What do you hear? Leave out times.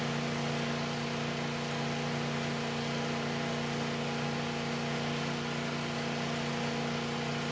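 Stanley CH7 chipper shredder's 270 cc single-cylinder engine running on its first start, turning the heavy flywheel.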